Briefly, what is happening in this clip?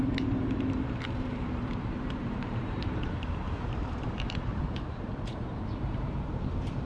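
Wind buffeting the microphone, a steady low rumble, with a few faint clicks from the sunglasses' lenses and frame being handled.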